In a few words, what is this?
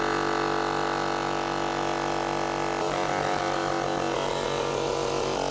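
air compressor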